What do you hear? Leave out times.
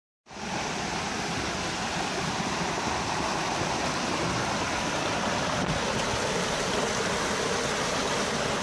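Creek water rushing over rock slabs, a steady even rush that starts and stops abruptly.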